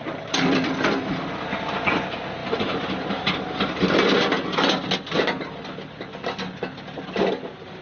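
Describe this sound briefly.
John Deere compact tractor's diesel engine running as it pulls a box blade with its rippers down through hard, weedy ground, with irregular clanks and rattles from the implement.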